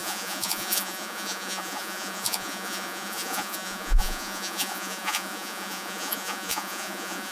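A small brush dabbing and scraping cold bluing solution onto a steel fly cutter body, with scattered light clicks and taps, over a steady hum. One loud low thump about four seconds in.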